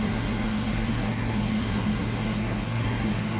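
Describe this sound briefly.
Tractor diesel engine, an International Harvester 1256, running steadily at working speed, heard from inside the cab.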